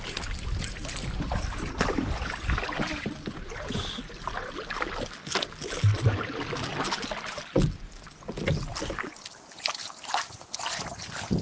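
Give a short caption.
Canoe on a river: water splashing and lapping around the hull, with scattered short knocks and clicks against the boat.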